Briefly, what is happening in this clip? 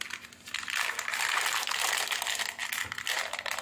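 A plastic zip bag crinkling and rustling in irregular bursts as it is handled and opened.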